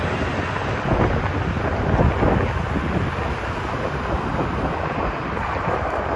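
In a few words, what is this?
wind noise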